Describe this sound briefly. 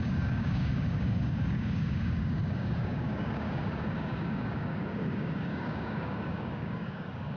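An Airbus A320-232's IAE V2500 turbofan engines spool up to takeoff thrust.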